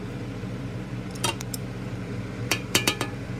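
Metal clinks against a stainless steel pot while lead slag is being separated out. There is one clink about one and a half seconds in, then a quick run of three or four ringing clinks near the three-second mark, over a steady low hum.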